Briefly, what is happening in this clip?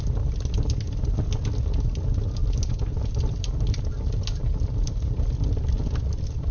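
Fire crackling: scattered sharp pops and snaps over a steady low rumble.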